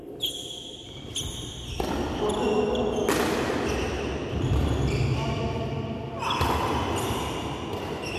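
Badminton rackets striking a shuttlecock during a rally: sharp hits at irregular intervals, each echoing in the large hall.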